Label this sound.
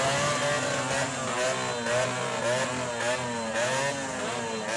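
motorcycle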